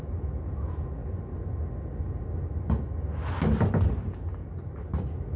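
A steady low hum, with a sharp click about two and a half seconds in and a quick cluster of heavy thuds just before four seconds.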